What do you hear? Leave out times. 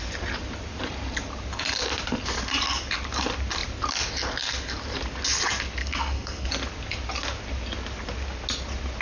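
Close-miked eating of spicy papaya salad with rice noodles and pickled crab: wet chewing and biting as a steady run of small mouth clicks.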